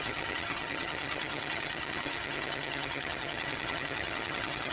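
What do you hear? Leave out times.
Chaika 144A sewing machine stitching a triangle-pattern decorative stitch through fabric. A few soft knocks come first.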